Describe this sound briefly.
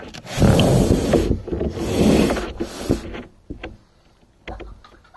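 Handling noise from the phone.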